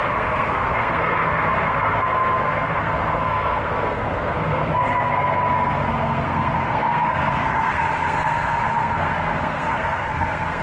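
Airbus A320's CFM56 jet engines during the landing rollout on the runway: a steady whine over a broad rumble, slowly fading as the airliner slows.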